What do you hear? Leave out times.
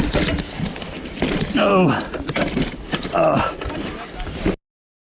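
A winded mountain-bike rider's voiced breaths and groans, several short sounds falling in pitch, over the rattle of the bike on a rough dirt trail and wind on the microphone. The rider is near exhaustion on the climb.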